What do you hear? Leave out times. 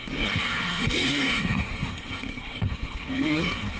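Enduro motorcycle engine revving up and down in short bursts while being ridden over obstacles, with several sharp knocks along the way.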